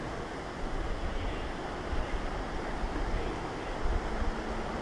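Steady rush of river water spilling over a low concrete step in a channel, an even noisy wash without pauses.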